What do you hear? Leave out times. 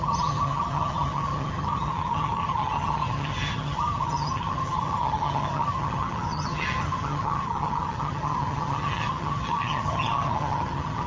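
Songbirds chirping and twittering nonstop, their calls overlapping, with a steady low background hum underneath.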